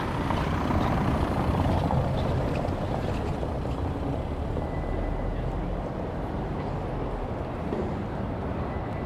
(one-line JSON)
{"title": "Jindřišská, Praha-Nové Město, Česko - Prague trams and traffic", "date": "2019-07-05 17:50:00", "description": "Watching traffic in central Prague. Trams, cars, people walking and talking.\nZoom H2n, 2CH, handheld.", "latitude": "50.08", "longitude": "14.43", "altitude": "204", "timezone": "Europe/Prague"}